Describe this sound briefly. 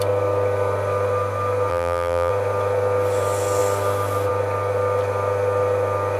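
Emerson T55ML-985 240 V induction motor running steadily: a continuous electrical hum made of several steady tones.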